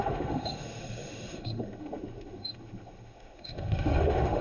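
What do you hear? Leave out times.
A scuba diver breathing through a regulator underwater: each breath is a surge of exhaled bubbles rumbling and gurgling.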